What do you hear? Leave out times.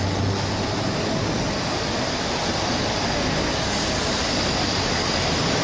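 Hong Kong double-decker tram running along its street tracks, heard from on board: a steady rolling noise of wheels on the rails mixed with wind.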